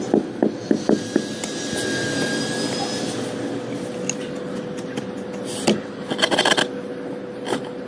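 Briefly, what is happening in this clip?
Quick sharp taps on ceramic floor tile as it is handled and set.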